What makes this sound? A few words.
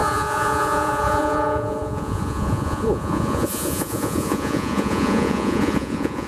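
passenger train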